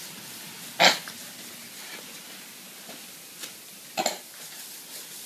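Two short breathy vocal sounds from a toddler, about three seconds apart, over a quiet room.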